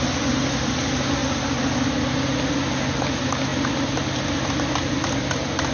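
Steady droning hum of a swarm of light-show drones descending to land. Scattered sharp hand claps start about three seconds in and grow more frequent as applause begins.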